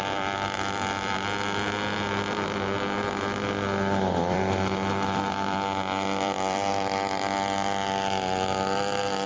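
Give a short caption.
A 21.2 cc Echo string-trimmer two-stroke engine with a 3/4-inch straight pipe, driving a homemade RC boat: a steady buzzing note whose pitch dips and climbs back several times.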